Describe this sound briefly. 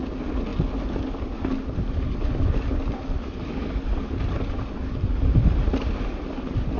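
Mountain bike being ridden over a rough rocky trail: tyre rumble, knocks and rattles from the bike, with wind on the microphone. A high buzz comes and goes several times, the Industry Nine Hydra rear hub buzzing as the bike coasts.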